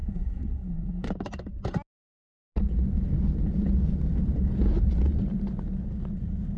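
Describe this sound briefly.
Summer toboggan sled running fast down a metal trough track: a steady low rumble of the sled on the track, with a few sharp clicks and rattles along the way.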